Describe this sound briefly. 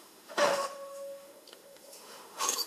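Metal wire birdcage clinking and rattling: several sharp knocks on the bars and hanging cage fittings, some leaving a brief ringing tone.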